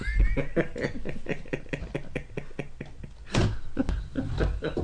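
Lego Technic plastic pieces clicking and rattling in quick succession as they are handled and pressed together, with one louder knock about three and a half seconds in.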